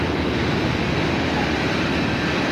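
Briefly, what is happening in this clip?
Cotton ginning plant machinery running.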